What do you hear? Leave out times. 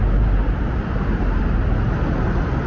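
Steady street traffic noise from cars passing on the road ahead, with a low rumble throughout.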